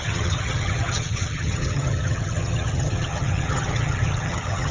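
Side-by-side UTV engines idling, a steady low rumble.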